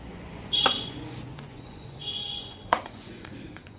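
Packing tape on a cardboard parcel being scraped and slit open: two short, high, squeaky scrapes, about a second and two and a half seconds in, and a sharp click just before three seconds.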